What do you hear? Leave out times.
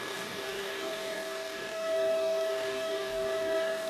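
Shark upright vacuum cleaner running steadily with a high motor whine and a rushing hiss of air. It is pushed back and forth over an area rug, and its level rises and falls a little with each stroke.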